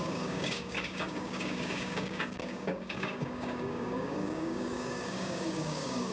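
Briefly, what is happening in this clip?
Cat 335 excavator's diesel engine running steadily while its bucket works gravel.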